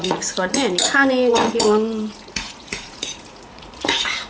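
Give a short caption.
Metal forks clinking and scraping on plates as noodles are twirled and eaten.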